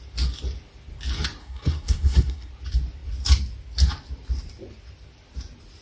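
Secateurs snipping out a woodpigeon's small rib bones: a string of irregular sharp clicks, with soft low knocks in between.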